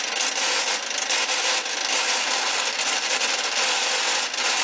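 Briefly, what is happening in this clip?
John Deere STX30 riding mower running and driving with a harsh, steady grinding rattle and frequent sharp clicks: grinding that the owner thinks is a failing transmission, though it could be something stuck that keeps it from shifting into gear.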